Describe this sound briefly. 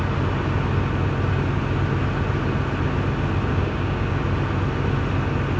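Steady low machine hum in a repair shop.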